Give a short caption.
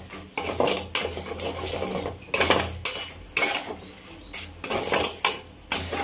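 Metal perforated ladle clinking and scraping against a kadai in irregular strokes as spice powders are stirred and fried in oil.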